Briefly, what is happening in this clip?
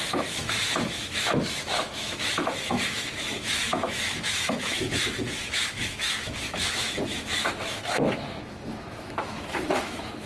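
Scraping and rubbing against the foundation wall and wood studs behind opened drywall, broken by irregular sharp knocks and taps.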